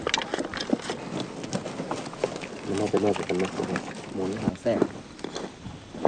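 Men talking at a distance, in words too unclear to make out, with scattered light knocks and clinks as metal munitions are handled and set down in rows.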